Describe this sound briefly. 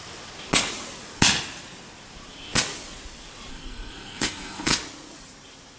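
Fireworks going off: six sharp bangs at uneven intervals, one of them fainter, each trailing off briefly.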